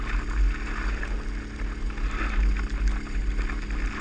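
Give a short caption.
Can-Am XMR ATV engine running ahead and speeding up.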